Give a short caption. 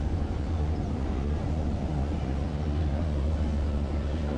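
Gondola lift station machinery running with a steady low hum and rumble.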